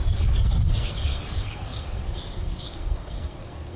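Small birds chirping in quick, short notes over a faint low rumble that fades out in the first few seconds.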